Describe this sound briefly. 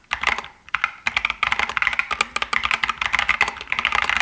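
Typing on a Drop OLKB Planck V7 40% mechanical keyboard with tactile switches in a polycarbonate case.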